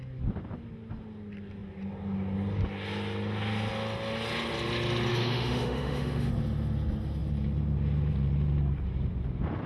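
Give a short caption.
Off-road rally truck's engine running hard as it drives past.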